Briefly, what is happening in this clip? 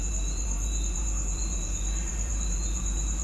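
Steady high-pitched insect trill, typical of crickets.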